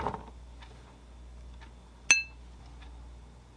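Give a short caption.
Scattered clinks and taps of dishes and utensils against a small glass bowl and a plate as a yogurt bowl and breakfast plate are put together, some with a short ringing tone.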